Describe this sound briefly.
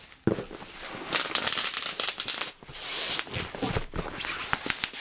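Bubble wrap crinkling and rustling as it is handled around a cardboard box, with a few sharp clicks and snaps.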